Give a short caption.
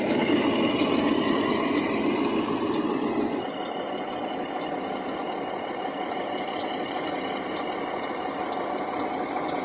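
1/14 scale radio-controlled Mercedes 2638 log truck model driving.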